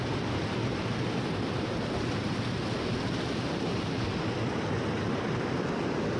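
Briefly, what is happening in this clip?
Mountain stream rushing over rocks and small cascades.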